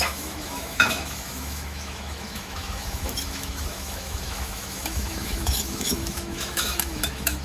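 Food frying in a pot, stirred with a metal utensil that knocks against the pot: one sharp knock about half a second in, and quick clinks near the end.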